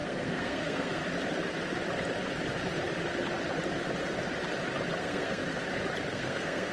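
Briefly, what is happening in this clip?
Small waterfall pouring over rocks into a shallow pool: a steady rush of splashing water.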